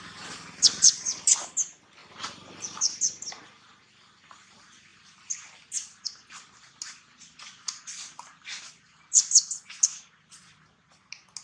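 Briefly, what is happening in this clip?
Short high-pitched animal chirps in quick clusters of three or four, repeating on and off.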